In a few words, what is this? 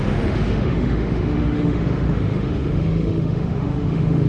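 engine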